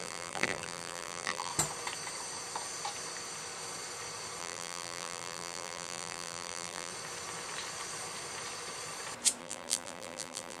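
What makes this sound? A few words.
cooking pot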